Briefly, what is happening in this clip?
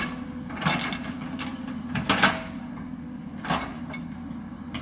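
Hyundai 220 crawler excavator's diesel engine running steadily while digging, with many short sharp clanks and knocks as the bucket bites into and scrapes the dry earth, coming in irregular clusters.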